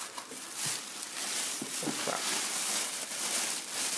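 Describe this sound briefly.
Close rustling and rubbing noise on the microphone, continuous, with many small crackles and scrapes.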